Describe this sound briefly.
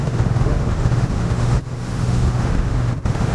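Steady low hum of a fishing boat's diesel engine.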